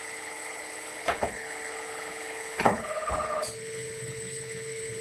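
Hydraulic pump of a LESU 1/14 RC wheel excavator running on a slow idle with a steady whine. Twice, about a second in and about two and a half seconds in, a sharp click comes and the note changes as the control valves are worked and the hydraulics take load.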